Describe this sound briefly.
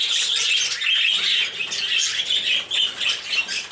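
A flock of pet budgerigars chattering: a continuous, busy mix of high chirps, warbles and squawks, with wings flapping now and then.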